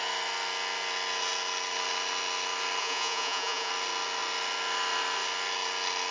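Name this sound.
power tool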